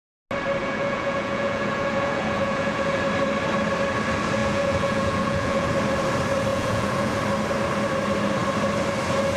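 ICE high-speed electric train moving along a platform: a steady whine from its electric drive over the rumble of wheels on the rails. The sound cuts in after a split second of silence near the start.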